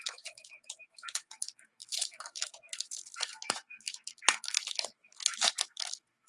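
Plastic foil wrapper of a trading-card pack being peeled and torn open by hand, crinkling and crackling in short irregular bursts.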